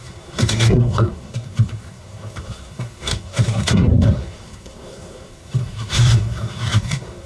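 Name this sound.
chisel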